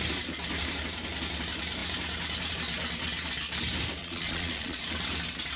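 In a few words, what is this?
car engine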